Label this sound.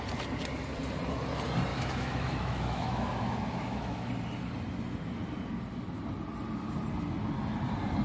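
car engine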